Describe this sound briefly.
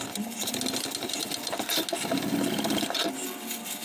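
Cotton wool soaked in Brasso rubbing over the painted surface of a longcase clock dial to lift the grime.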